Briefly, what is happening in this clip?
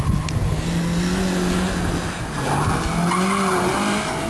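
Honda Civic Si rally car's engine revving up and down through the gears at speed.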